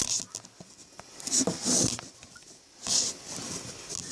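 Close-up handling noise on a phone microphone: bursts of rustling and a few sharp knocks as the phone is moved and bumped.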